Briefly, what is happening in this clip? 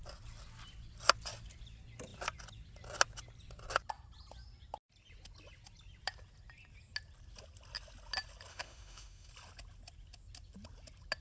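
A kitchen knife slicing onions on a steel plate, the blade clicking sharply against the metal at an irregular pace over a steady low rumble.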